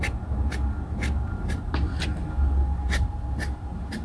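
Paintbrush bristles swishing across a damp canvas in short press-and-release leaf strokes with acrylic paint, a faint quick swish about twice a second, over a low steady hum.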